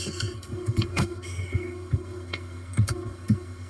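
A few faint, scattered clicks of a computer mouse and keyboard over a low steady hum, the clearest a little over a second in.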